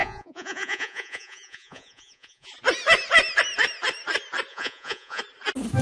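Short, high-pitched squeaky vocal sounds in quick runs of about five a second. One loud call opens it, a sparse run follows, and a denser, louder run starts about two and a half seconds in.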